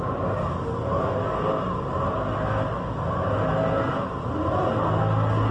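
Street traffic: cars passing with a steady, swelling rumble and engine hum, strongest near the end.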